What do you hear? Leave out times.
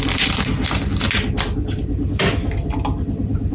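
A plastic stick sachet of instant drink powder crinkling and being torn open, a quick run of small crackles and clicks.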